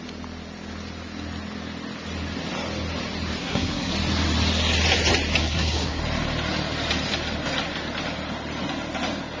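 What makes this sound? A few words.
vehicle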